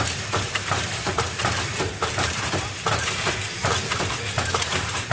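Milk pouch packing machine running, a dense stream of mechanical clicks and clatter over steady machine noise.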